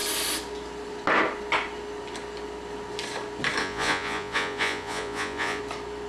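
A short spray of Static Guard aerosol into the potato gun's combustion chamber, then a sharp knock and a run of quick clicks and knocks as the gun's cap is worked and twisted shut with the fuel inside.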